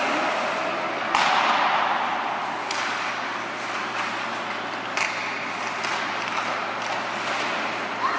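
Ice hockey play: a steady wash of skates on ice and rink noise, broken by several sharp clacks of sticks and puck. The loudest comes about a second in and rings on briefly.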